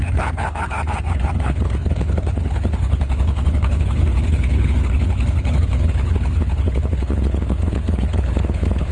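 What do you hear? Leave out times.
Loud small-block Chevy V8 in a gasser-style Chevrolet hot rod running at low speed with a steady, heavy beat.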